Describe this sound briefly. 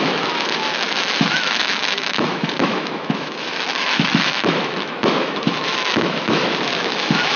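Fireworks going off.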